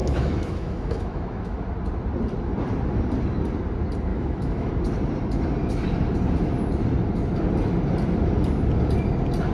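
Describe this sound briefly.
Freight train with a pair of EMD GP38-2 diesel locomotives moving.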